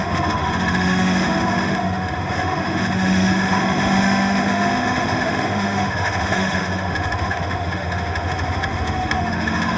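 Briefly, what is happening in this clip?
Boat engine running.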